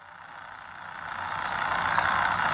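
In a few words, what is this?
vehicle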